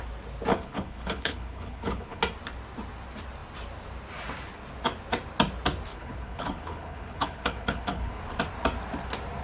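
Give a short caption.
A hand chisel cutting cedar wood in relief carving.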